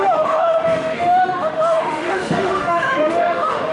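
Crowd of spectators in a large sports hall, many voices talking and calling out over one another.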